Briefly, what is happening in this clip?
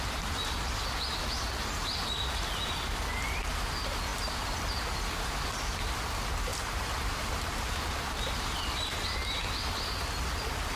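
Night chorus of insects in grass: a steady shrill hiss.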